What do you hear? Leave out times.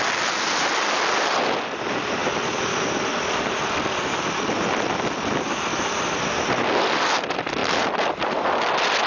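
Motorbike engine running steadily on the move, under heavy wind noise on the microphone.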